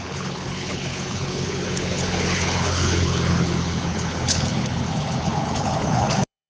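A loud, steady engine hum with a rushing noise over it, cutting off suddenly near the end.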